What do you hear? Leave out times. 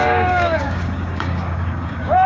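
Voices yelling long drawn-out calls across a ballpark.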